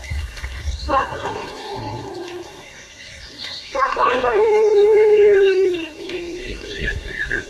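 A dog howling: two long calls, the second longer and sliding down in pitch, with small birds chirping near the end.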